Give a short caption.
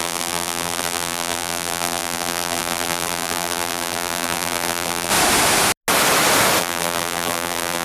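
Snowmelt-swollen mountain creek rushing down granite cascades: a loud, steady rush of white water at high spring runoff.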